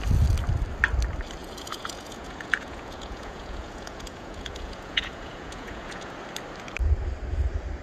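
Eggs frying in bacon grease in a lightweight backpacking frypan, with scattered small crackles and pops and a few sharper ticks. Wind gusts rumble on the microphone at the start and again near the end.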